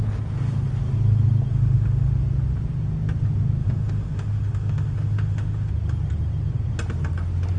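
A steady low hum, like a motor running, with a few faint clicks and taps over it in the second half.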